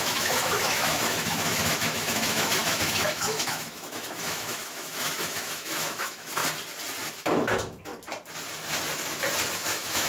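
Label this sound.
ice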